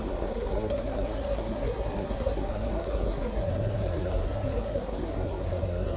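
Aquarium filter running: a steady hum with a low drone and the light bubbling of moving water.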